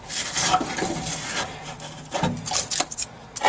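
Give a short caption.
A hand scraping and raking packed dirt and rust debris out of a rusted truck cab-floor cavity: irregular scraping and rustling.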